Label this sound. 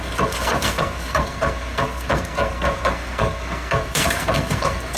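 garbage truck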